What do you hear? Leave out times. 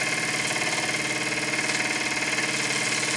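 Microcosm M1 model marine steam engine, a small double-acting twin-column engine, running steadily on steam from an electrically heated Jensen boiler.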